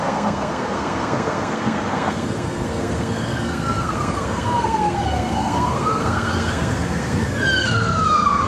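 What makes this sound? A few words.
siren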